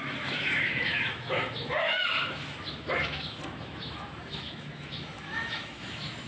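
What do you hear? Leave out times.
Backyard fowl calling.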